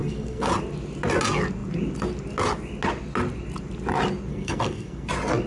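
A spoon scraping and knocking against the pot while stirring a thick tomato and dried-shrimp sambal, in repeated short strokes about two a second.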